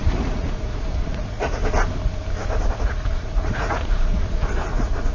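Fountain pen's fine 14k gold nib (Wing Sung 628) writing on Clairefontaine 90 gsm paper: a faint scratch of the nib in a string of short strokes.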